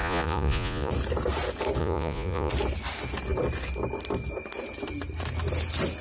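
Clicks, knocks and rustling as a plastic twin car fan and its cable are handled and moved about on a cab floor, with one sharper knock about half a second in.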